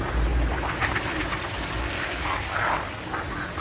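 Water jet from a handheld hose spray wand hitting a wet rug: a steady spraying rush that swells and eases as the jet moves across the pile.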